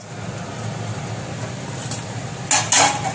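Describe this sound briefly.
Metal spatula scraping and turning cauliflower and potatoes in a metal kadai as they dry-fry and sizzle.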